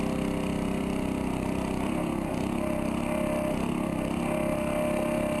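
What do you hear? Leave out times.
Small engine of a portable hydraulic rescue-tool power unit running steadily.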